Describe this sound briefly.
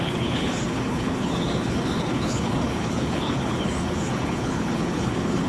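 Outdoor ambience of birds chirping here and there, short high calls scattered throughout, over a steady low hum.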